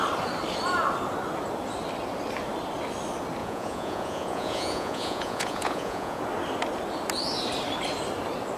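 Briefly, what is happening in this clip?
Wild birds calling over a steady background hum.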